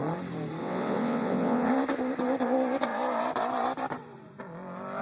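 Turbocharged Subaru flat-four engine revved hard and held high, its pitch wavering, with a rapid run of sharp exhaust pops through the middle; the revs drop about four seconds in, then climb again near the end.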